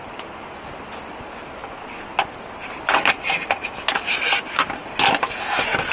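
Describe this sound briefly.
Clinks, knocks and rustles of making a hot drink at a small counter: a kettle handled on the stove top, powder poured from a packet into a ceramic mug.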